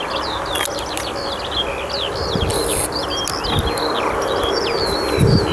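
Many small birds chirping in quick, overlapping calls, over the faint steady hum of a distant John Deere 9660i combine harvester. Low rumbles come in near the end.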